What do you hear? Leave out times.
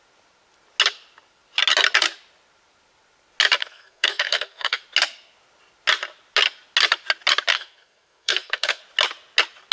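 A deer rattling call worked by hand: clacking and grinding in short bursts of rapid clicks with brief pauses between, imitating two whitetail bucks sparring to call deer in.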